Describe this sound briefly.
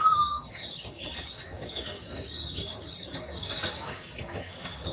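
Birds chirping.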